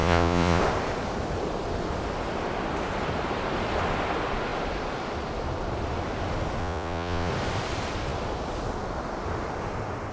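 Ocean waves breaking and washing up a sandy beach: a steady rush of surf that swells slightly near the start and again in the second half.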